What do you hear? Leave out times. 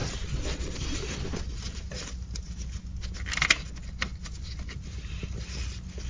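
Hand tools and parts being handled during repair work: scattered clicks, light taps and rustling.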